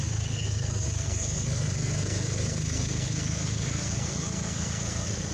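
Steady low outdoor rumble with an even high hiss over it.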